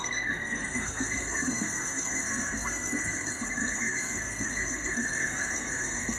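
Side-boom pipelayers lowering a steel gas pipeline into a trench on roller cradles: a steady high whine over a low machinery rumble.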